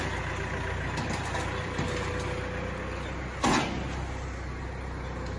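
Yanmar EF514T tractor's 51-horsepower diesel engine running steadily as the tractor climbs the ramps into a lorry. A single loud thump comes about three and a half seconds in.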